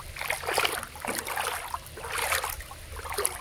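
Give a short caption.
Lake water lapping and splashing in quick, irregular small splashes.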